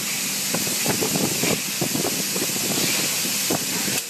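Robotic MIG welding cell: a steady hiss with irregular crackling, dropping briefly about four seconds in.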